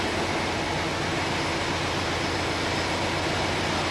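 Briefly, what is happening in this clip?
Ship's engine-room machinery running: a loud, steady, even drone with a low hum underneath.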